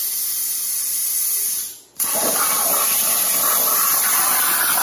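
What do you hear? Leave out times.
Hypertherm 65XP plasma torch on a CNC table cutting sheet metal: a steady, noisy hiss from the cutting arc.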